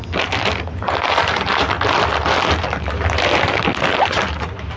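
Clear plastic packing bag crinkling and rustling in several bursts as a folded pair of trousers is handled and pulled out of it.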